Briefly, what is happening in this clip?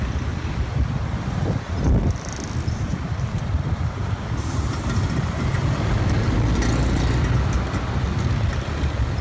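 Busy city street traffic: car and motorbike engines running and passing close by in a steady low rumble.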